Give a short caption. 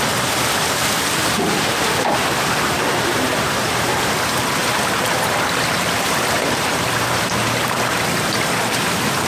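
Battered stuffed peppers deep-frying in hot oil: a steady sizzle, broken by a few sharp knocks.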